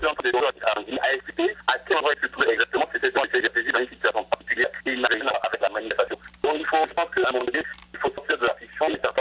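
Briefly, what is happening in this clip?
A person speaking continuously over a telephone line, the voice thin and band-limited, with a steady low hum and frequent clicks of line crackle.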